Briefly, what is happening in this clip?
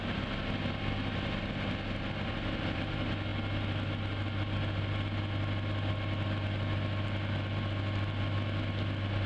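A Cummins LTA10 10-litre inline-six diesel in a 1992 Volvo WX64 trash truck, idling steadily with an even low hum.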